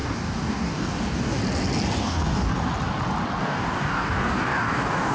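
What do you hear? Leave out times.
City street traffic: a steady hum of cars on the road.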